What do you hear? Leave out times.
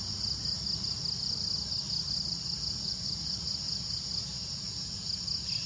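Steady, high-pitched insect chorus with a fast pulse. Short runs of a lower, rapid chirping come in a few times. A low steady rumble runs underneath.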